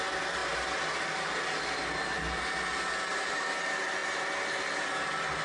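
iRobot Roomba 676 robot vacuum running: a steady whir from its motor and brushes as it drives across a wooden tabletop, with a faint thin high tone.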